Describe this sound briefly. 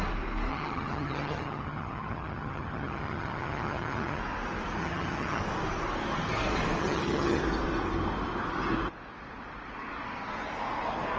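Road traffic on a city street: cars driving past, with steady road noise.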